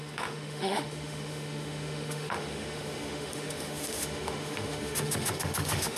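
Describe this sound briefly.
Chef's knife slicing red onion on a plastic cutting board.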